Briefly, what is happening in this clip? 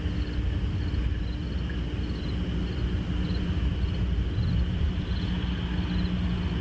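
Diesel-electric locomotive engines rumbling steadily, a low even drone that holds through the whole stretch.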